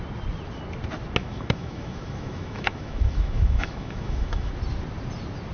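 Himalayan goral giving short, sharp alarm calls, three in quick succession in the first half, the last about two and a half seconds in. A brief low rumble follows.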